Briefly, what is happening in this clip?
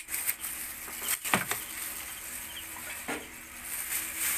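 Light plastic rustling from a gloved hand, with a few small clicks and taps scattered through.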